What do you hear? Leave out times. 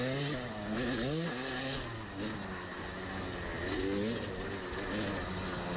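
Yamaha dirt bike engine being ridden hard along a trail, its pitch repeatedly rising and falling as the throttle opens and closes through the corners.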